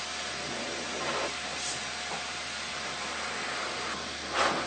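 Dog-wash station's blower dryer blowing air through its hose: a steady hiss, with two brief louder sounds about one and a half and four and a half seconds in.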